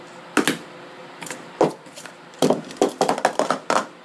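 Speed Stacks Pro Series 2 plastic sport-stacking cups clacking as they are stacked into pyramids and downstacked: a few separate clicks, then a fast run of clacks near the end. The new cups make a sound called weird when they are downstacked.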